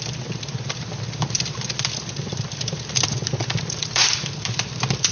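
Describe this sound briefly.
Log fire in an open hearth crackling, with irregular sharp pops and snaps over a low, steady rumble.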